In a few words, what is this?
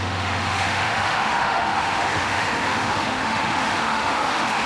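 quad bike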